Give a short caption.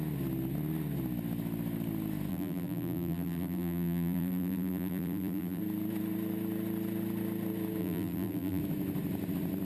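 On-board sound of a dwarf race car's motorcycle engine running hard at racing speed on a dirt oval.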